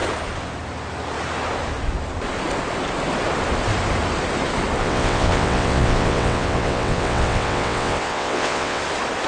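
Ocean surf washing on a rocky shore, a steady rush that swells and eases, with some wind on the microphone.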